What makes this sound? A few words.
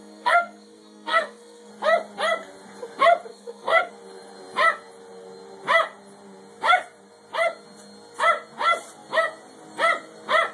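dog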